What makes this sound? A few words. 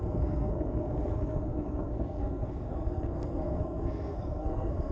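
wind noise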